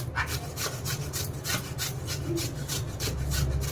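Pumpkin being grated on a hand-held flat metal grater: rasping strokes, about three a second.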